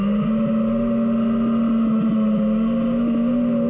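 DJI FPV quadcopter's motors and propellers whining at a steady pitch in flight, with small wavers, stepping slightly higher near the end.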